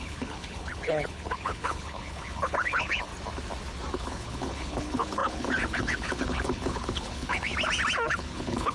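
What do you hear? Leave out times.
A flock of white domestic geese calling with short honks, many calls overlapping and scattered irregularly.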